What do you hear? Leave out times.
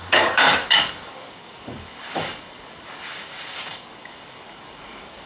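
A utensil knocking and scraping against a frying pan as pancakes cook: a string of separate clatters.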